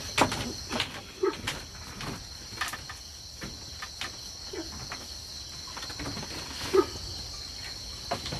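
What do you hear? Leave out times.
Steady, high-pitched chorus of insects such as crickets. It runs under irregular sharp clicks and knocks of something being handled, which are the loudest sounds.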